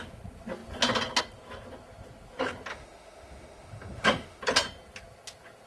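A horse trailer's front bars being fitted back into place: a series of irregular sharp clicks and knocks, with a cluster about a second in and two louder knocks about four seconds in.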